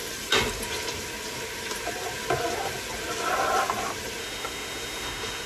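Chicken sizzling steadily as it sautés in oil in an Instant Pot, with one sharp knock about half a second in and soft scraping as a plastic bench scraper gathers chopped onion across a cutting board.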